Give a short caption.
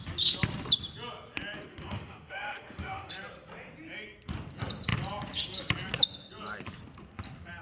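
A basketball dribbled on a hardwood gym floor, bouncing again and again in short sharp thumps, with voices in the background.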